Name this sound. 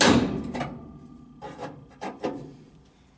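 hammer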